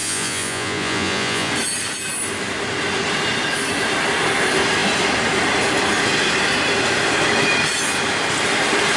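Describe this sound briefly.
Florida East Coast Railway intermodal freight train rolling past, its wheels clacking over the rail joints with a steady squeal from the wheels.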